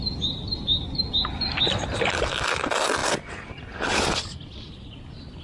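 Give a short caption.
A small songbird sings a rapid run of high, evenly spaced chirps over a steady low rumble outdoors.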